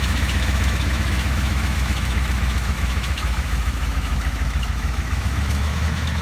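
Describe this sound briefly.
Newly built Ford flathead V8 in a 1930 Ford Model A roadster, running at low, steady revs on its first run as the car creeps along, a deep rumble.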